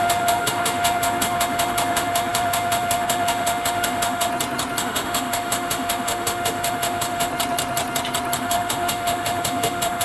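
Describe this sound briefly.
Electric sewing machine running steadily at speed, stitching a long straight seam through tulle netting: a continuous motor hum with a fast, even needle beat.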